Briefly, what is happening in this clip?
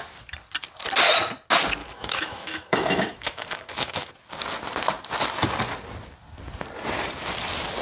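Plastic bubble wrap crinkling and rustling as it is handled and wrapped around a cabinet.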